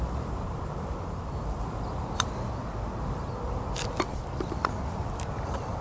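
Putter striking a golf ball once, a single sharp click about two and a half seconds in, over a steady low background rumble. A few fainter clicks follow a couple of seconds later.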